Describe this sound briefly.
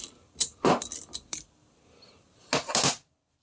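Scattered metallic clicks and clinks of a socket and ratchet being worked on a brake caliper's bleeder screw and handled.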